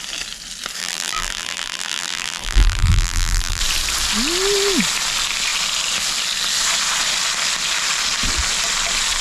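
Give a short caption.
Steak searing in hot oil in a cast-iron skillet.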